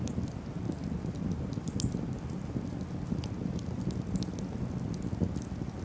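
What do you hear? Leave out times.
Small open campfire of split wood burning: scattered sharp crackles and pops over a steady low rumble.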